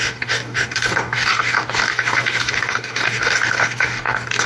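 Granola mix of oats, nuts and seeds tipped out of a bowl onto a greased metal baking sheet: a dense run of small clicks and taps as the pieces slide and land on the pan, stopping abruptly near the end.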